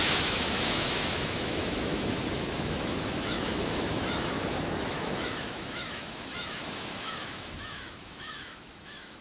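Surf breaking and washing up a sandy beach. From about three and a half seconds in, a bird calls over it in a run of short arched calls, about two a second.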